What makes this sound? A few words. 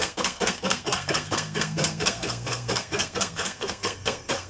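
whisk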